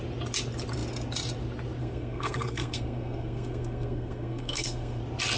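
A few faint clicks and rustles of strung beads and chain jewelry being handled, set down and picked up, over a low steady hum; the loudest clicks come near the end.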